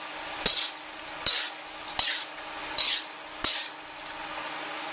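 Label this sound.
wok spatula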